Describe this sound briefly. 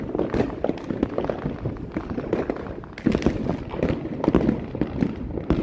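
Many fireworks and firecrackers going off all around in a dense, unbroken run of bangs and crackles.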